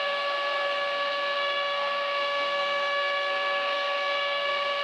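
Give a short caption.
LPG (autogas) dispenser pump running during a 40-litre fill: a steady hum made of several fixed whining tones.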